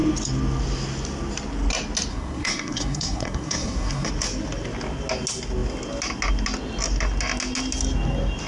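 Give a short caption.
Irregular light clicks and taps of hard plastic as the pickup rollers and gear of an Epson DS-1630 scanner's document feeder are handled and snapped into its plastic housing.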